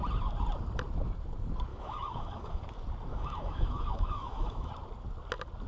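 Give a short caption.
Spinning reel's drag giving line in short, rising-and-falling whining bursts as a hooked shark pulls, over heavy wind rumble on the microphone.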